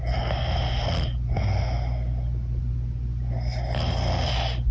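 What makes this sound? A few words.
snoring person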